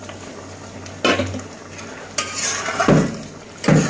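Metal spatula stirring and scraping chicken curry in a metal karahi, clanking against the pan a few times from about a second in, loudest near the end.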